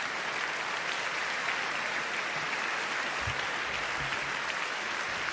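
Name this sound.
audience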